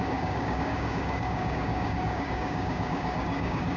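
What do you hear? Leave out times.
Odakyu 8000 series field-chopper electric train running, heard from inside the car: wheels clicking over the rails under a motor whine that falls steadily in pitch as the train slows.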